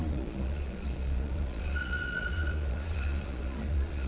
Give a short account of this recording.
soundmap: köln/ nrw, U Bahnfahrt Linie 18 abends, nächste Haltestelle Dom/ HBF, project: social ambiences/ listen to the people - in & outdoor nearfield recordings